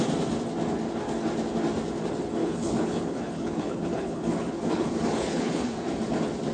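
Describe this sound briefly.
Inside a moving trolleybus: the electric traction motor whines in a few steady tones over road rumble, while the body rattles and knocks on the bumps.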